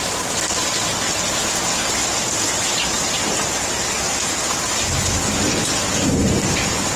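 Steady rain falling, with a low rumble of thunder that starts about four and a half seconds in, swells and then fades.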